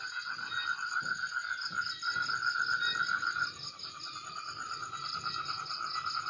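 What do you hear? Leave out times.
Night chorus of calling frogs and insects.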